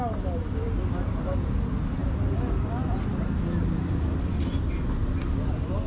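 Steady low rumble of busy street surroundings, with voices talking faintly in the background and a few light clicks near the end.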